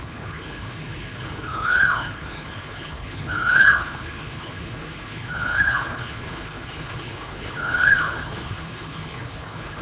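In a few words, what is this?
bird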